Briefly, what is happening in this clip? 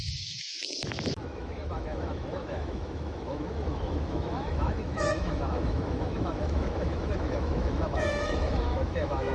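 Heavy rain and traffic heard from a moving vehicle, as a steady hiss of rain and tyres on a wet road.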